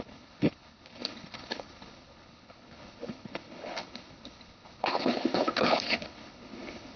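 Handling noise on the recording device: hands brushing and knocking against it close to the microphone. A couple of light clicks come first, then about five seconds in a loud second-long burst of knocking, rattling and scraping.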